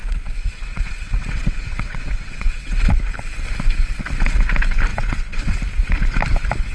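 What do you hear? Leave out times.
Mountain bike ridden fast down a rocky, leaf-covered dirt trail, heard from a helmet-mounted camera: a low buffeting of wind on the microphone, tyres rolling over dirt and stones, and frequent rattles and knocks from the bike over bumps.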